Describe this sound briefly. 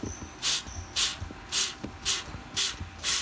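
Hand spray bottle squirting water onto a frog foam nest, again and again.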